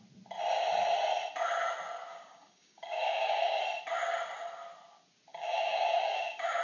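Darth Vader alarm clock playing Vader's respirator breathing through its small speaker: three slow in-and-out breaths, each about two and a half seconds. A single sharp click follows near the end.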